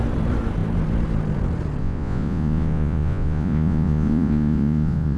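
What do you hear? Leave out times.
Bajaj NS200 motorcycle's single-cylinder engine running at a steady pitch.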